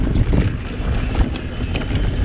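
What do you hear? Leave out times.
Mountain bike ridden fast down a dry, dusty dirt trail: steady rushing wind and tyre noise, broken by frequent knocks and rattles as the bike hits bumps.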